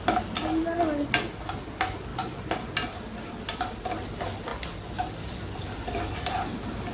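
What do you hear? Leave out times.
Chopped onions and curry leaves frying in oil in a nonstick kadai, with a faint sizzle under irregular scrapes and taps as they are stirred against the pan.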